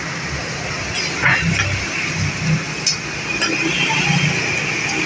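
Metal spatula scraping and clinking against a steel teppanyaki griddle plate as food is turned. There are a few sharp clinks, the clearest about a second in and again about two and a half seconds in, over a steady background hiss and murmur.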